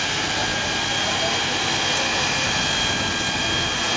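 Fire engine's motor and pump running steadily at the rear pump panel: a constant drone with a steady high whine.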